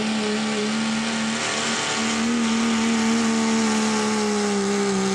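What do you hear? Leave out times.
Dodge Ram diesel pickup pulling a sled at full throttle.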